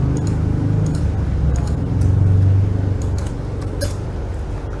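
Computer mouse and keyboard clicks: a handful of separate clicks, the sharpest about four seconds in, over a low steady hum.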